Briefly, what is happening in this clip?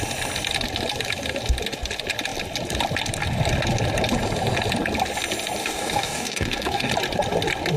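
Water heard through a camera in an underwater housing.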